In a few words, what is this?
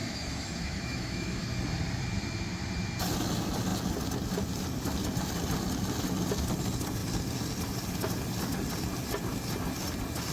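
air blow gun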